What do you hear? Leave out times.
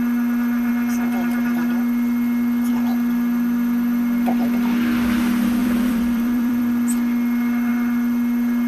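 A steady hum held at one low pitch.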